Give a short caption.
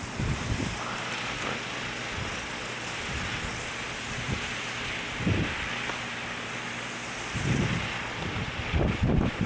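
Gusty wind buffeting the microphone over a steady rushing background of wind.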